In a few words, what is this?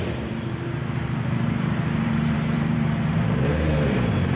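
motorcycle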